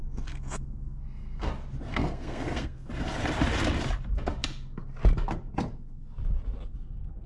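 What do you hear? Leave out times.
Clicks and knocks of a Henry vacuum cleaner being handled and screwed back together.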